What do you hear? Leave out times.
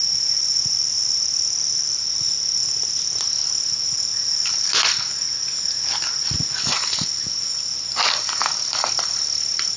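Steady high-pitched chorus of rainforest insects.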